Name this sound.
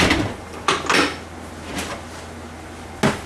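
pouring water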